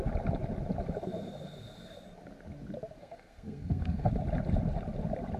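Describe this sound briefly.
Scuba diver breathing through a regulator underwater.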